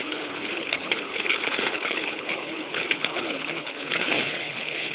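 Plarail toy train's small battery motor and gearbox whirring steadily, with light irregular clicks from the wheels on the plastic track, heard close up from a camera riding on the train.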